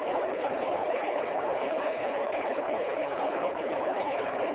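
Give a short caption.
A shallow stream running over rocks, a steady babble of water with no breaks.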